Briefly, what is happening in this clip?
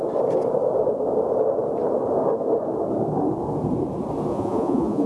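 Jet engine noise from fighter jets flying overhead: a steady, low rushing noise with no break.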